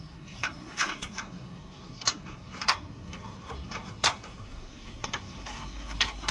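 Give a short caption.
Sharp knocks and clinks at irregular intervals, about eight of them.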